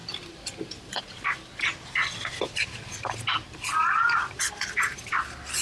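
Sheet paper rustling and crackling as a folded paper envelope is handled and opened out by hand: a run of short, irregular crinkles and taps, with a brief squeaky rub of paper a little after three and a half seconds in.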